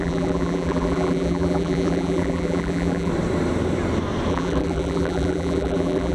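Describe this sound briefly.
Single-engine propeller airplane's engine and propeller droning steadily in flight, heard from inside the cockpit with a constant low hum under the cabin noise.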